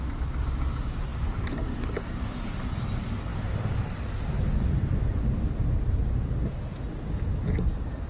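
Low rumble of wind on the microphone mixed with car traffic passing on a wet road, louder for a couple of seconds about halfway through.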